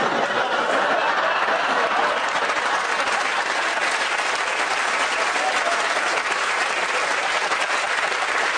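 Studio audience applauding steadily, with laughter mixed in.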